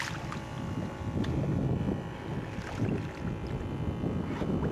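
A hooked bull shark splashing at the surface, with a loud splash right at the start, then water sloshing. Wind buffets the microphone throughout.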